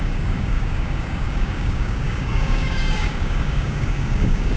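Steady low rumble and road noise heard from inside a moving vehicle. A vehicle horn sounds briefly just past halfway.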